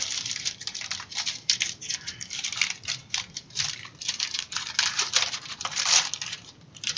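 Clear plastic packaging sleeve crinkling and crackling in a quick, irregular run as hands handle it and work it open around a rolled canvas. There is a brief lull about seven seconds in.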